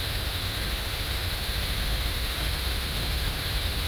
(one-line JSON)
{"title": "燕潭, 臺南公園, Tainan City - Sitting next to the pool", "date": "2017-02-18 16:32:00", "description": "Sitting next to the pool, Traffic sound", "latitude": "23.00", "longitude": "120.21", "altitude": "16", "timezone": "Asia/Taipei"}